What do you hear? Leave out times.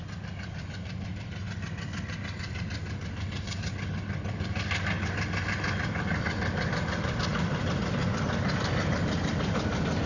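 An ALCO diesel locomotive's engine working under power, growing steadily louder as the train approaches.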